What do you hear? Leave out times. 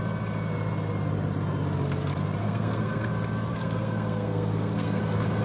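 Türk Fiat 480 Turbo tractor's turbocharged diesel engine running steadily under heavy load while pulling a three-bottom moldboard plough through hard, dry ground.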